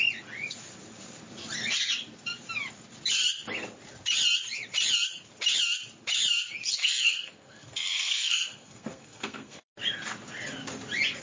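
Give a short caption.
A flock of lovebirds, among them yellow-collared masked lovebirds, chattering in an aviary: a busy stream of short, high-pitched chirps and squeaks overlapping one another, with wings flapping now and then as birds fly on and off the perch.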